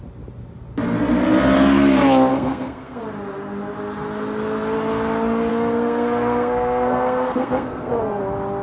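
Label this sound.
car exhaust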